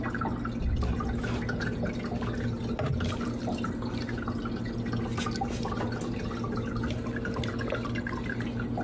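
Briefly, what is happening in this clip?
Raw chicken thighs squelching wetly as they are pulled out of a bowl of liquid marinade, with marinade dripping, and a few sharper taps as pieces are set down in an air fryer basket.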